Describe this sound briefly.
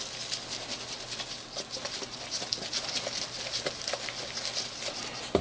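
Rustling and light pattering of a piece of fish being tossed by hand in a plastic tub of dry flour, masa and instant-potato coating.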